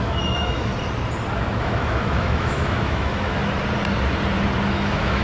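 Steady low rumbling background noise, with a faint short high tone about half a second in and a single sharp click about four seconds in.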